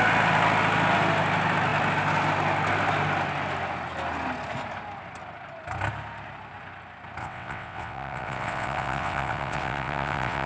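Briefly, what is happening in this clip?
Ford 6640 diesel tractor engine running under load through its upright exhaust stack while the tractor pushes dirt with a front blade.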